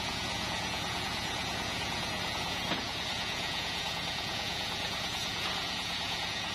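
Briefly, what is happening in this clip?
Homemade band sawmill running steadily, its big belt-driven wheel spinning and the blade sawing through a log: a constant mechanical drone with a high whine.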